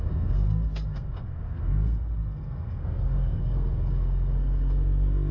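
Cummins ISX diesel engine of a 2008 Kenworth W900L heard from inside the cab as the truck pulls away. The revs rise and fall back a couple of times, then climb steadily near the end, with a few sharp clicks about half a second in.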